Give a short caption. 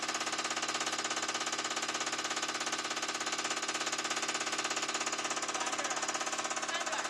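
CR966 common rail test bench running an injector test: its pump drive runs steadily while the clamped diesel injector fires in a fast, even ticking.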